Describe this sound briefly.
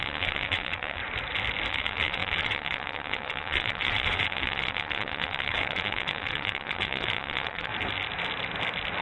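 Steady wind noise on a camera microphone mounted on a road bike moving at race speed, mixed with road noise.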